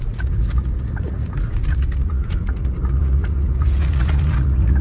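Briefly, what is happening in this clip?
2009 Ford F-250 pickup driving, a steady engine and road drone with scattered clicks and knocks.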